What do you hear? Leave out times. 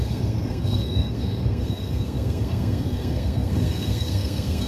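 Pakistan Railways diesel-electric locomotives running.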